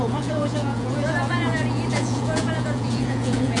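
Corn grinding mill's motor running with a steady low hum while it grinds corn into masa, with voices talking over it.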